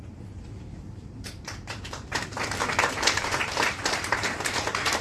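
Audience applauding: scattered claps begin about one and a half seconds in and swell into full applause.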